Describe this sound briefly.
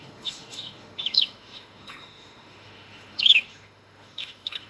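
Pet budgerigar chattering and chirping.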